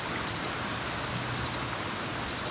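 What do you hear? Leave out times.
Rushing water of a fast-flowing stream in spate, a steady even noise.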